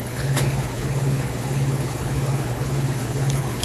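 A steady low background hum, with a faint click about half a second in.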